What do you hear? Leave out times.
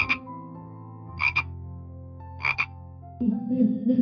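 Peacock calling.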